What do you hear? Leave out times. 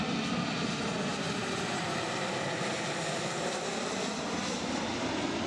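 Boeing 737 jet airliner on final approach with its landing gear down.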